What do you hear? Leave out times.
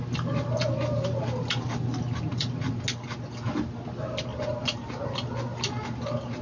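Chickens clucking in the background.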